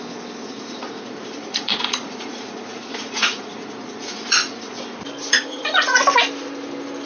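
Light clinks and taps of a ceramic bowl and glass dish as pizza toppings are laid on, over a steady hum that steps up slightly in pitch about halfway through. A short high-pitched animal cry comes near the end.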